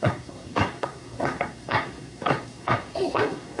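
Silicone pop-it fidget toy being pressed bubble by bubble from its "bad side", one sharp pop after another, about nine pops at roughly two a second.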